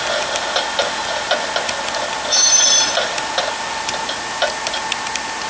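Soundtraxx Tsunami Soundcar decoder playing simulated wheel clickety-clack through the freight car's small speaker, the clicks spacing out as the car's throttle is wound down. A brief high flange squeal sounds about two and a half seconds in.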